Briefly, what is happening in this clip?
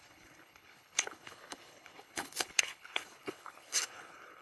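A person moving on a brushy bank.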